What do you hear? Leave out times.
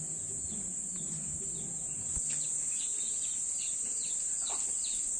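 Steady high-pitched drone of insects, with bird chirps.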